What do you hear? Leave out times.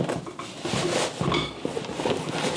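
Mesh sneaker laundry bag rustling, with soft irregular knocks, as a pair of sneakers is pushed down into it.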